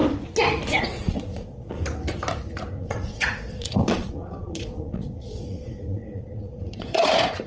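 Small wooden cubes being picked up and set down, giving scattered light clicks and knocks of wood on wood and card, one sharper knock about three and a half seconds in. A louder burst of noise comes near the end.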